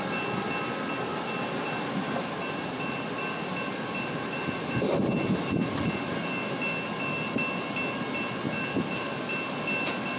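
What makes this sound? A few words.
crossing bell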